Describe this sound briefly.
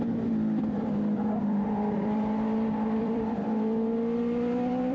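Race car engine heard from inside the cockpit, running hard the whole time.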